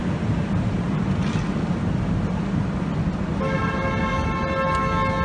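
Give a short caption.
Busy street traffic and crowd noise.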